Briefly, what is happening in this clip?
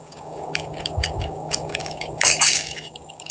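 Small plastic cases clicking open and plastic beads rattling and pouring, in about six short bursts of clicks and clatter with lighter handling clicks between them.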